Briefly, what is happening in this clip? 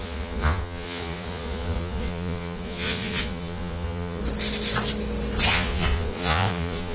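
Rustling and short clicks from a hand stroking a long-haired dog's fur close to the phone's microphone.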